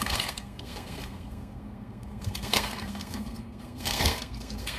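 Crumpled newspaper packing paper rustling and crinkling as it is pulled out of a cardboard box, in a few separate bursts.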